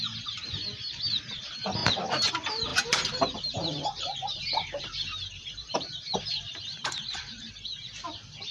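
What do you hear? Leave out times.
Aseel chickens clucking, with constant high twittering chirps and a few sharp knocks or wing flaps.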